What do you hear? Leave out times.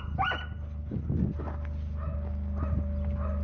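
Dogs barking and yipping.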